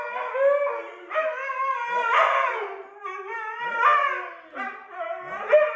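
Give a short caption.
Two white Siberian huskies howling together, long wavering howls that overlap and rise and fall in pitch.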